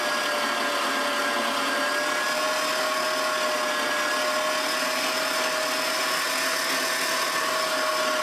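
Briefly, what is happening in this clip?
TS110 electric meat grinder running a steady motor whine as it grinds raw meat and chicken for dog food.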